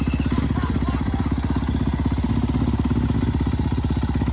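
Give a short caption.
Motocross dirt bike engine idling steadily close by.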